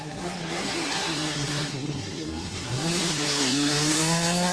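Peugeot 206 rally car's engine accelerating hard out of a hairpin. The pitch climbs, dips at a gear change, then climbs again, loudest near the end.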